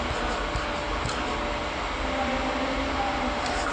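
Steady background hiss and low hum of room tone, with a few faint clicks in the first second or so.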